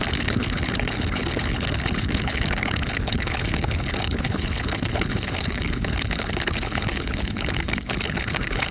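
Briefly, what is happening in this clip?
Motorcycle ridden at a steady speed in heavy rain: its engine running under a loud, even wash of wind and rain noise on the bike-mounted camera's microphone.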